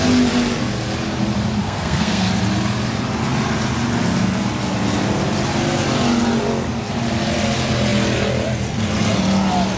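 Factory stock dirt-track race cars running hard around the oval, their engines loud and continuous, the note rising and falling as cars pass and accelerate.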